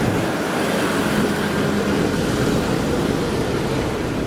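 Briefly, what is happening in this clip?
Melbourne E-class tram departing.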